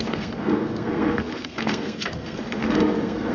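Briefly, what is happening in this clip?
2021 Scott Spark 970 full-suspension mountain bike riding down a dirt trail: tyre noise on the dirt, with the bike clicking and rattling over bumps.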